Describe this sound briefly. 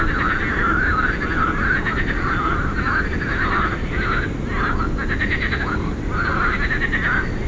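A chorus of many frogs calling, rapid pulsed calls overlapping without a break, over a steady low background noise.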